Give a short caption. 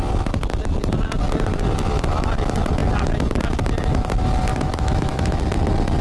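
Yamaha sport motorcycle engine running at a steady cruising speed, heard from the bike's own onboard camera, with many sharp crackles and clicks over the engine note.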